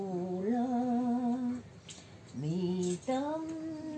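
An elderly woman singing a slow, unaccompanied hymn from a hymnbook, holding long notes, with a short breath break about halfway before the next phrase.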